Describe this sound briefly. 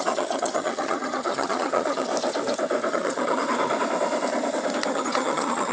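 USA Trains New York Central Hudson G-scale model steam locomotive running along the track on its first run with a newly installed decoder, giving a fast, even chuffing rhythm.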